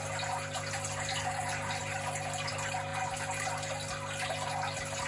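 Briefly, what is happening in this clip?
Steady low hum with water trickling and dripping throughout.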